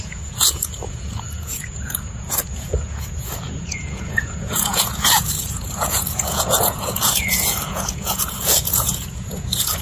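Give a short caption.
Macaque chewing papaya close to the microphone: scattered wet clicks and smacks of its mouth.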